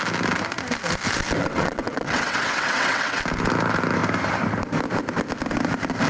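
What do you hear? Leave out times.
Fireworks crackling and popping in rapid, dense succession, heard from inside a car.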